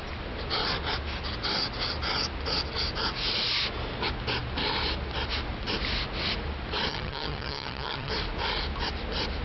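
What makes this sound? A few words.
pencil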